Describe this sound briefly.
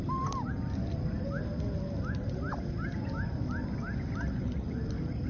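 Outdoor ambience: a steady low rumble under a thin high whine.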